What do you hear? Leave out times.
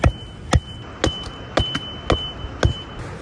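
Hatchet chopping at a wooden branch.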